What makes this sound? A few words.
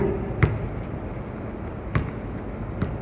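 basketball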